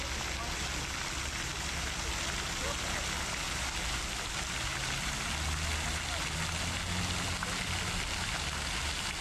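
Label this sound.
fountain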